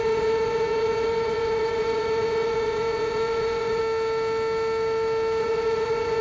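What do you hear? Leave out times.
Radio-controlled L-39 Albatros model jet in flight, heard from on board: a steady high whine from its engine over a rush of air.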